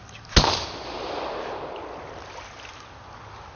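A single rifle shot about half a second in, a sharp crack followed by a rolling echo that dies away over a second or two.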